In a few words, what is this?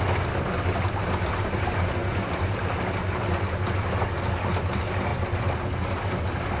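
washing machine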